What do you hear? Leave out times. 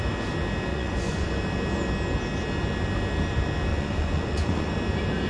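Electric multiple-unit train standing at a platform, its onboard equipment running with a steady hum: a low rumble under several steady high whines.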